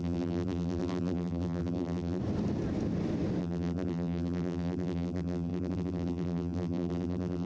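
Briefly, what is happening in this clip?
Steady, loud roar in the cabin of a Boeing 767-300ER as it decelerates along the runway after landing, with ground spoilers raised. The sound stays even throughout.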